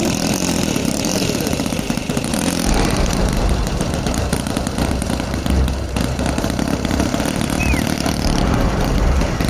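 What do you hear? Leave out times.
Small model-airplane engine of an RC Piper Pawnee running at idle while the model taxis on the ground.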